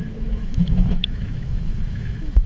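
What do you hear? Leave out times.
Muffled underwater rumble of pool water moving against an action camera's housing, with small scattered clicks.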